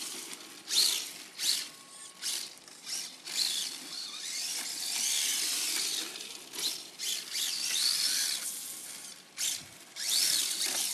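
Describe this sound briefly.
Seben HR2 Nissan GT-R radio-controlled drift car with its small electric motor whining up and down with the throttle, and tyres scrubbing on asphalt as it slides.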